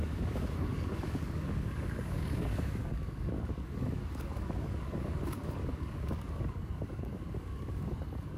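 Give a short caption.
A motor vehicle on the move: steady low engine and road rumble, with wind buffeting the microphone.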